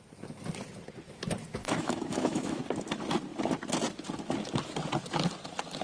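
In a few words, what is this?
paper rustling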